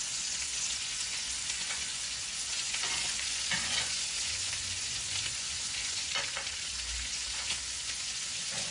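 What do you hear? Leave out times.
Ribeye steaks sizzling in butter in a ridged cast-iron grill pan: a steady frying hiss with a few sharp clicks scattered through it.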